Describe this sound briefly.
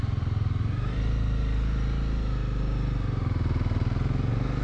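Honda CB300R's single-cylinder engine running under way on the road, heard from the rider's seat.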